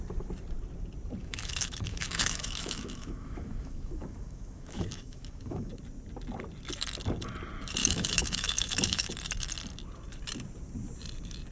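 Small metallic clinks and rattles of fishing pliers and tackle being handled in a kayak cockpit, with two stretches of high hissing rustle.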